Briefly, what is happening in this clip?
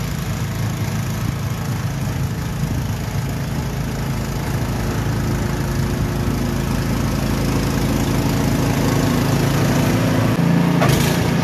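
Craftsman 26-inch two-stage snowblower running steadily under load as it clears and throws snow.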